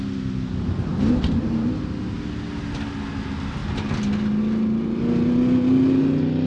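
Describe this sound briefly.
1965 Shelby GT350's 289 V8 driven hard on a race track, revving under load. Its pitch climbs, falls away sharply and climbs again, over and over.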